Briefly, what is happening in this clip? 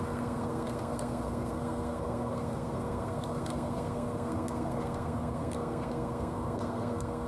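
A cat chewing its food, heard as faint, irregular small clicks over a steady engine-like drone with a low hum.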